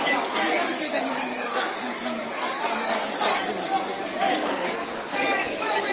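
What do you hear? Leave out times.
Crowd chatter: many marchers talking at once as they walk past, overlapping voices with no single speaker standing out.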